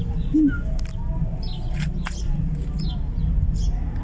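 Small birds chirping: short, high, falling chirps about once a second. There is a brief low hum about half a second in and a sharp click a little after two seconds.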